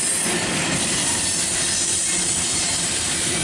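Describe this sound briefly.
Double-stack intermodal container well cars of a freight train rolling past, their steel wheels on the rails giving a steady, continuous rolling noise that swells and eases a little as the cars go by.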